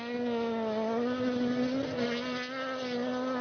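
Rally car engine held at high revs in a sustained pull, one steady buzzing note that wavers only slightly.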